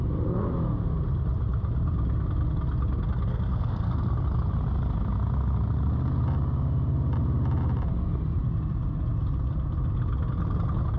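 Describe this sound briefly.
Harley-Davidson V-twin motorcycles at slow riding speed, a steady low rumble, with a few short revs rising and falling.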